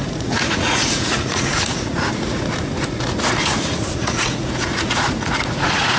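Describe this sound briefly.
Paper pages of a booklet being turned and handled: irregular rustles and swishes.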